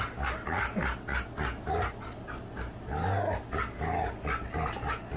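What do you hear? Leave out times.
Dog growling in short rough bursts during rough play, over a steady patter of scuffling and clicking from paws and bodies on the floor.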